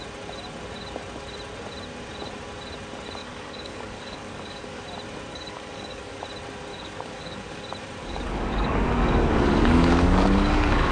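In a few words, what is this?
cricket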